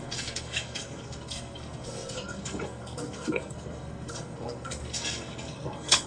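Eating and drinking sounds: chopsticks clicking against bowls and noodles being eaten, with water gulped straight from a plastic pitcher in the second half. There is a sharp click near the end.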